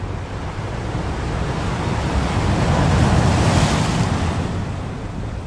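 Small surf breaking and washing up the sand at the waterline, swelling to a peak about three and a half seconds in as a wave breaks close by, then easing off. A steady low rumble of wind on the microphone runs underneath.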